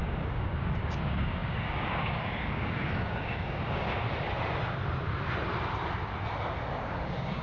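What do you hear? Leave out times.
A Boeing 767-300ER's twin turbofan engines at takeoff power give a loud, steady roar as the jet rolls down the runway and climbs away.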